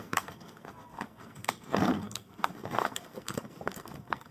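Clear plastic toy packaging crinkling and crackling as it is handled close to the microphone, with scattered clicks and a louder rustle about two seconds in.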